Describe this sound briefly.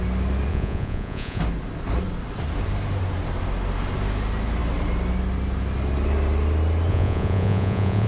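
Unimog diesel engine running through its new stainless-steel exhaust with raised stack, the truck pulling away with the engine note rising again and again in steps as it gathers speed.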